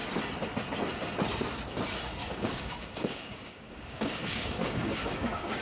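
Passenger train wheels clattering over rail joints and a run of points and crossings: a dense, irregular clickety-clack of steel wheels on steel rail, easing briefly about three and a half seconds in.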